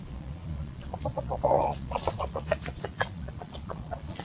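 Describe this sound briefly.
Wild junglefowl (jungle chickens) clucking faintly in runs of short, quick clucks.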